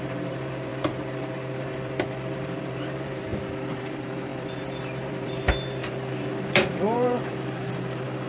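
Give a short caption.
Harvest Right home freeze dryer humming steadily, its refrigeration unit running. Sharp clicks and knocks come over the hum as the metal trays, the chamber door and the touchscreen controls are handled.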